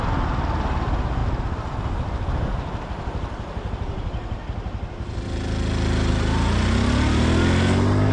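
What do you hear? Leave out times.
Honda Super Cub C125's four-stroke single-cylinder engine and exhaust, heard from the bike.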